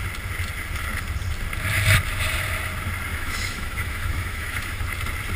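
Dog sled gliding over snow: steady hiss of the runners with a low rumble, and one brief louder scrape or bump about two seconds in.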